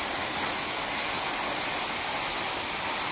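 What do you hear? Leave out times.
Waterfall.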